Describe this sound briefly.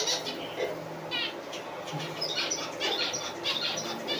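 Small aviary finches chirping.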